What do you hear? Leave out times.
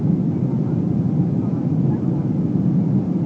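Steady low cabin noise of a Boeing 737 airliner in flight, engine and airflow noise heard from inside the cabin during descent, with faint passenger voices underneath.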